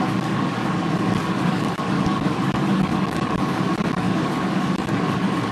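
A steady low mechanical hum with a faint, constant higher whine above it, unchanging throughout.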